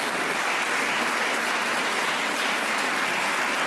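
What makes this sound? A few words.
audience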